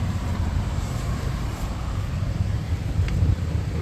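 Steady low rumble of a car engine idling, heard from inside the cabin of a Hyundai i30 N Line.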